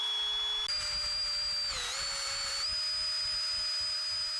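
Cordless drill spinning a ball hone inside the cylinder bore of a Predator 212cc Hemi engine block: a steady high motor whine with a hiss of abrasive scrubbing. The pitch steps up about a second in, sags briefly near two seconds as the hone loads, then rises again and holds.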